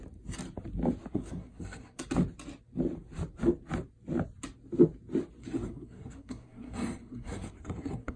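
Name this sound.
dog scratching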